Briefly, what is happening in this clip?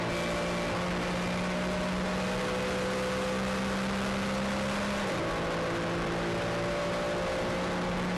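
Porsche 911 GT3 Cup race car's flat-six engine heard from inside the cabin, very loud, under racing load, its pitch swelling and easing through the corners.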